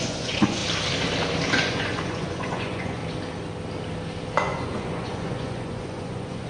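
Boiled potatoes and their cooking water tipped from a steel saucepan into a strainer set in a steel bowl: faint pouring and dripping, with a few light metal clinks, the sharpest about four and a half seconds in.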